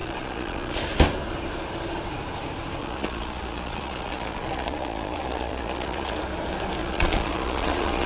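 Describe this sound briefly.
Fire engine running steadily close by.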